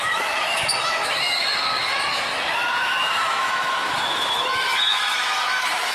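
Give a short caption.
Steady loud din of a large hall with many volleyball games at once: overlapping voices and shouts of players, with scattered smacks of a volleyball being served and played.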